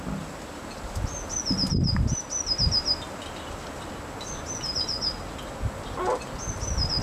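A small wild songbird singing three short phrases, each a quick run of high, falling notes. Low thumps sound underneath, the loudest about one and a half seconds in.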